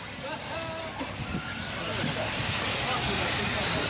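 Electric short-course RC truck running on the dirt track: a hiss of tyres and motor that grows louder toward the end.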